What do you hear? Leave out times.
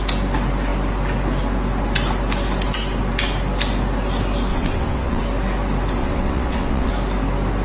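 Eating sounds: chewing and mouth smacking, with chopsticks clicking against a ceramic rice bowl.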